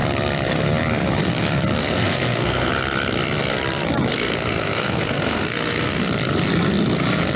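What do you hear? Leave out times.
Dirt bike engines running hard under load up a steep hill climb, their pitch wavering up and down as the riders work the throttle.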